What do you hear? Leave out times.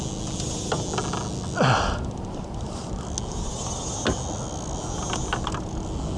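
Steady wind noise on the microphone over open, choppy water, with three sharp knocks.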